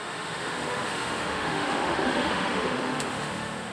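A road vehicle passing by: its noise swells to a peak about two seconds in and then fades away.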